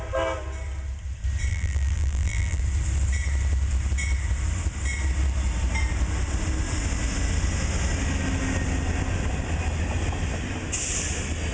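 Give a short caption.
Amtrak passenger train with two P42DC diesel locomotives.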